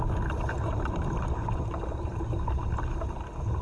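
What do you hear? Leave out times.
Tree branches and twigs picked up through a contact microphone wedged between them in the wind: many small ticks and rattles of twigs, over a low rumble of wind hitting the mic.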